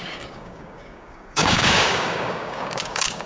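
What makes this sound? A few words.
rifle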